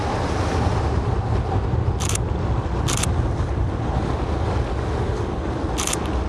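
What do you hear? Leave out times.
Three short shutter clicks from a Nikon Z50 camera.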